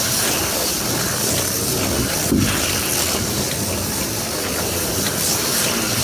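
HO-scale T-Jet slot cars racing round the track: a steady high hiss of the small motors and pickups running on the rails. One short low thump about two seconds in.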